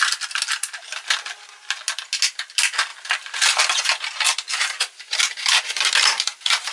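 Clear plastic blister packaging crinkling and clicking as fingers pry it open, a fast irregular run of sharp crackles.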